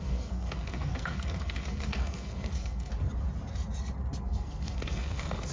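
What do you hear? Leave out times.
Blocks of hot pink gym chalk crushed and crumbled between the fingers: irregular dry crunches and crackles as the chalk breaks into powder, with some rubbing and scraping.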